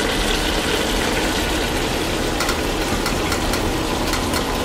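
Metal serving spoon scooping keema out of a stainless steel pot, with a few faint clicks of the spoon against the pot over a steady low hiss.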